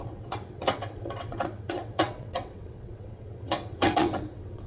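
Irregular clicks and knocks as a replacement glass sterilizer tube is fitted into its end holders, the loudest pair about four seconds in, over a steady low hum.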